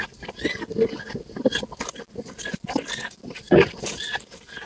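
Long stainless-steel ladle clicking and scraping against a stainless stockpot as foam is skimmed off boiling broth, with one louder knock a little before four seconds in.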